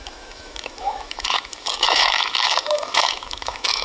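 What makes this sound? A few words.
soil scraping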